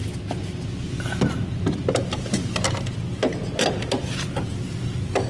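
Sharp metal clinks and knocks, about seven of them, as Wisefab trailing-arm brackets are handled and pressed against the car's underbody to test their fit, over a steady low hum.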